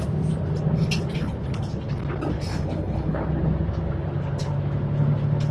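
Mitsubishi Fuso Aero Star city bus (PKG-MP35JM) diesel engine idling steadily while the bus stands still, with scattered short high ticks over the low hum.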